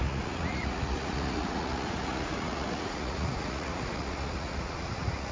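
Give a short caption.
Surf breaking and washing up a sandy beach, with wind buffeting the microphone in low gusts. A few faint, short chirps sound over it.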